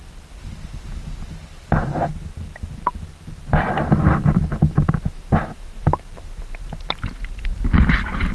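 Sound picked up through a GoPro's waterproof housing underwater: a low steady rumble, then irregular sharp knocks and splashing water as the camera is moved under the lake ice and lifted out of the water, the loudest knock near the end.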